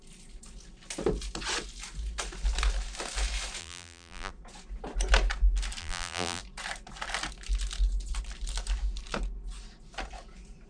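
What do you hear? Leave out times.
Trading card pack wrappers being torn open and crinkled, with irregular sharp crackles and rustling and occasional low handling thumps.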